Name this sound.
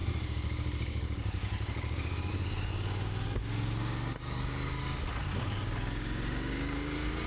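motorcycle engine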